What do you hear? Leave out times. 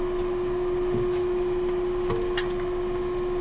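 Steady hum of the space station's fans and equipment, with one strong steady tone, and a few small handling clicks.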